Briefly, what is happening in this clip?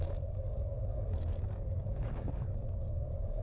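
Wind buffeting the microphone over the steady tyre rumble of a bicycle rolling along a tarmac lane, with frequent small knocks and rattles as it goes over bumps in the road surface.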